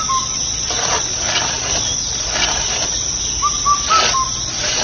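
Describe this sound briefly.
Nature ambience of a steady high insect drone.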